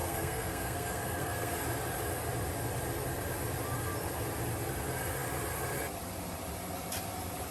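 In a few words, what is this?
machine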